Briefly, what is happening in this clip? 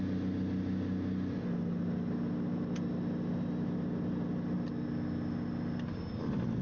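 Diesel truck engine with its compression (Jake) brake on, heard from inside the cab: a loud, rapid, chopped drone at a steady pitch.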